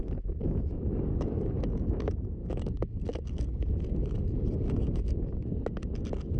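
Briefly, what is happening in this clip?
Wind buffeting the camera microphone as a steady low rumble.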